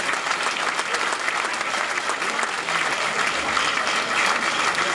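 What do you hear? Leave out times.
A roomful of people applauding, a dense, steady clatter of many hands clapping that keeps up the whole time.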